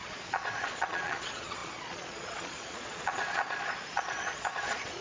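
Radio-controlled late model cars racing round a dirt oval, their motors giving a high whine that rises and falls as they accelerate and brake through the turns, over a steady rush of tyres on clay. Short bursts of repeated chirping tones come about half a second in and again from about three seconds in.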